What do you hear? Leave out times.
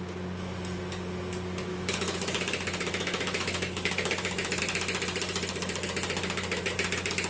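Metal spatulas rapidly chopping and scraping on the steel cold plate of a rolled-ice-cream machine.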